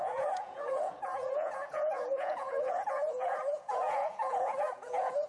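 Pack of beagles baying without a break, several voices overlapping, as the hounds run a rabbit's scent trail.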